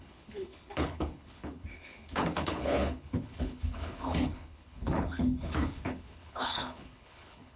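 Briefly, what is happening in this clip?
Several irregular dull knocks and bumps with rustling, from a person shifting about in a bathtub with a large brass instrument.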